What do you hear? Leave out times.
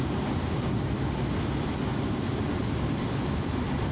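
Steady noise inside a moving car's cabin: tyres on a rain-soaked road, with rain on the windscreen.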